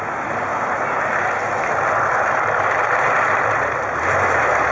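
Engine and track noise of a light tank driving across snow, growing louder as it comes closer, with a deeper rumble from about four seconds in.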